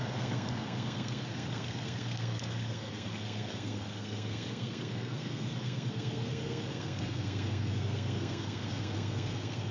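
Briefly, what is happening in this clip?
Steady rushing outdoor noise with a low rumble underneath.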